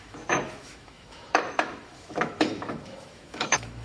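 Ratchet wrench with a 52 mm socket turning the front hub nut of a Land Rover Defender, giving sharp metallic clicks, mostly in pairs about a second apart. A low steady hum starts near the end.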